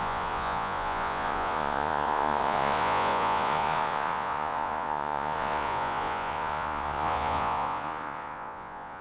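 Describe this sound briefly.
Turbofan jet engines of a Swiss Airbus A320neo-family airliner taxiing past at low thrust: a steady whine with a rushing hiss that swells and fades several times.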